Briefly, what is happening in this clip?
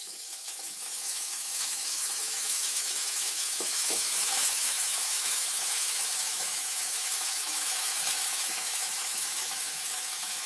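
Fresh water spinach (kangkung) dropped by the handful into hot oil in a wok, sizzling.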